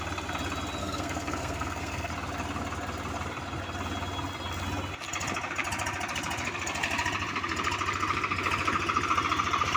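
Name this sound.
tractor engine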